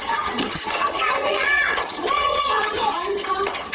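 Young children's voices chattering and calling out together, with a few scattered hand claps.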